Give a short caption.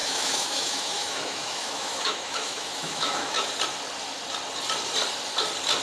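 Food sizzling in a hot pan.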